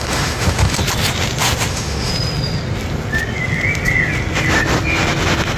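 Birds chirping and whistling in short calls from a bird video playing through a television's speakers, with a couple of sharp clicks about half a second in.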